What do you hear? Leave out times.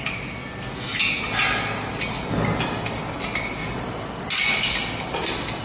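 Steel square tubing of a weight bench frame knocking and clanking as a crossbar is worked into its bracket: a string of separate metallic knocks that ring briefly.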